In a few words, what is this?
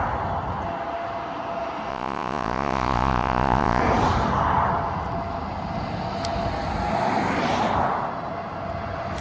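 car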